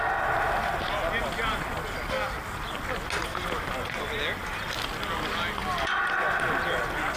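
Players' voices carrying across an open softball field: two loud, drawn-out shouts about a second long, one near the start and one about five and a half seconds in, over scattered distant chatter, with a couple of sharp knocks in between.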